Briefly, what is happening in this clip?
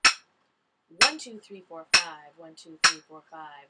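Finger cymbals (zills) struck together in a steady beat.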